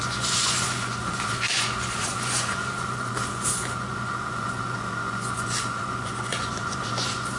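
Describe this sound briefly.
Paper inner sleeves of vinyl LP records being handled and rustled.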